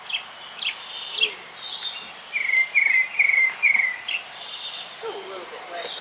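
Wild birds calling: a few sharp, high, falling chirps, then about midway a run of four quick falling notes.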